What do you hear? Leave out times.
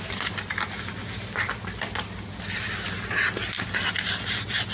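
Cardstock pages and fold-out flaps of a handmade scrapbook album being turned and handled: irregular soft paper rustles, scrapes and light taps, over a low steady hum.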